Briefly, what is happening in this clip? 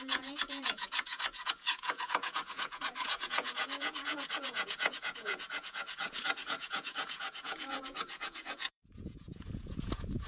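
Fast, steady back-and-forth scraping strokes of a hand tool or abrasive worked over a surface.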